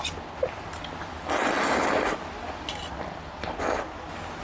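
Loud slurp of thick kalguksu noodles, close on a clip-on microphone, about one and a half seconds in and lasting under a second. A shorter sip of broth from a small metal bowl follows near the end, with small mouth and chopstick clicks in between.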